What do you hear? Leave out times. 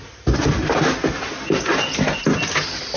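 Paper and packaging being handled.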